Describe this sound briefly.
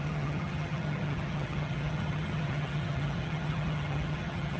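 Fire truck's diesel engine idling steadily, an even low hum.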